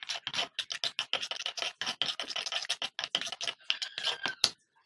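Metal spoon scraping and clinking against an earthenware bowl as a thick, wet cream paste is stirred in quick, rapid strokes. The stirring stops about a second before the end with a sharp clink.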